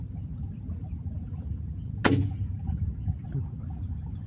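A single shot from an air rifle firing a 14-grain slug: one sharp crack about two seconds in, with a brief ring after it.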